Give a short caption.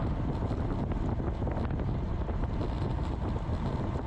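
Wind buffeting a GoPro's microphone on a racing road bike at speed, a loud steady rush heaviest in the low end, mixed with tyre and road noise.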